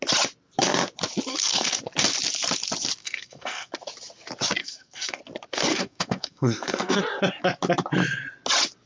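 Cardboard hobby box of trading cards being torn open and its plastic wrapping crinkled: a run of irregular tearing, rustling and crinkling sounds, with a short laugh near the end.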